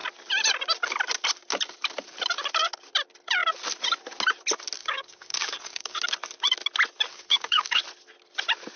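Bubble wrap being handled and pulled off a large wrapped item: dense crinkling and crackling of the plastic with short squeaks as it rubs, pausing briefly near the end.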